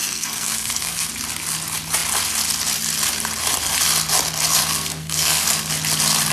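Tissue paper crinkling and rustling as a small wrapped bundle is unfolded by hand, an irregular, continuous crackle.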